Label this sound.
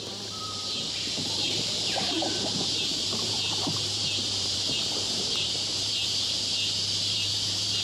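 insects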